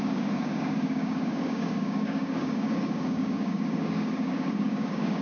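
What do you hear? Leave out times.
Steady machine hum running without a break, strongest low down, with no rise or fall.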